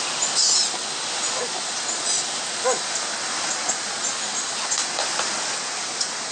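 Small birds chirping in a flowering tree: quick, high chips scattered throughout, with a louder buzzy call about half a second in, over a steady background hiss.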